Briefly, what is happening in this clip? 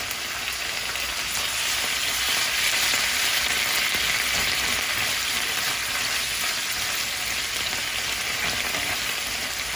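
Chicken broth sizzling in a nonstick frying pan over sautéed onion, bell pepper, garlic and tomato paste.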